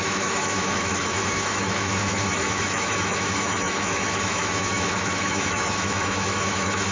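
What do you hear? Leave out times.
Flow-through ultrasonic tank running with water circulating through it: a steady machine hum with a low drone and several high steady whines. The mix of tones shifts abruptly a few times as the running state changes.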